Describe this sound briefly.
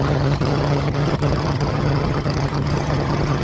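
Steady road noise from a motorbike under way in city traffic: wind rushing over the microphone, the engine, and scooters and other vehicles around it.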